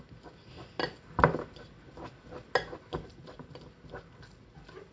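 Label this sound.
fork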